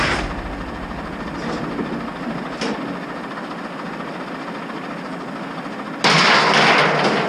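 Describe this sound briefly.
Scrap metal thrown from a pickup bed onto a scrap pile, clattering and crashing in repeated bursts.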